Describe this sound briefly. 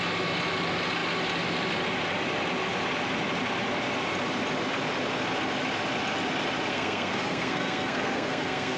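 Small rice mill plant running: electric motors and milling machines give a loud, steady mechanical drone with a low hum.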